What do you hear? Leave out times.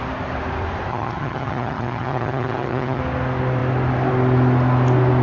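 Airliner passing low overhead.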